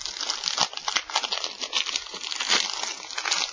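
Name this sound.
card pack wrapper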